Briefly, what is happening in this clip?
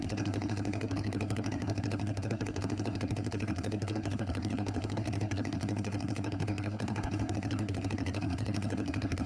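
Kawasaki Ninja 400 motorcycle engine idling steadily through an aftermarket SC-Project slip-on exhaust.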